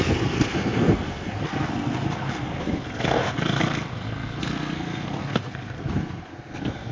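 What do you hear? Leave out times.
Kawasaki motocross bike's engine revving up and down as it is ridden over the bumps and jumps of a dirt track.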